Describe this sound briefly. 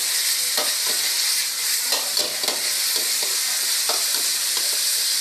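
Diced meat and sauce sizzling in hot oil in a wok, with a steady hiss.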